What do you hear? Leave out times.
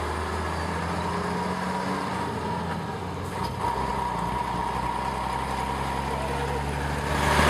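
Heavy-haul truck engine running steadily.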